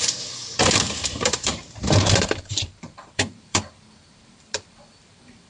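A phone being handled and set down on a refrigerator's wire shelf, rustling and clattering, then the fridge door shutting with a thud about two seconds in, followed by a few small sharp clicks.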